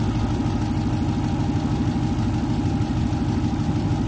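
The MasterCraft X-2's MCX 350 V8 inboard engine idling steadily, warming up while it draws its cooling water from a bucket fed by garden hoses.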